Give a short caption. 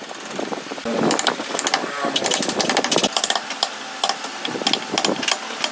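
Wooden mallet striking a steel chisel cutting into a hardwood slab: irregular knocks.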